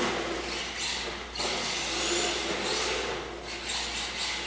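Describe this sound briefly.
MST RMX 2.0 RC drift car's electric motor whining as it is driven around a concrete floor.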